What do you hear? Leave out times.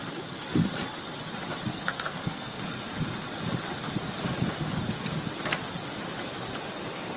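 Steady rush of wind and tyre noise from a road bike descending.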